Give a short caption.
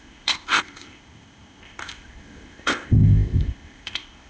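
Plastic toy vegetables, a corn cob and a carrot, being cut apart with a plastic toy knife: the halves tear apart at their velcro joins amid scattered plastic clicks and taps.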